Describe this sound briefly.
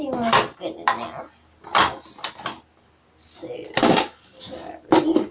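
A girl talking, with small plastic toys and trinkets knocking and clattering as they are packed into a box.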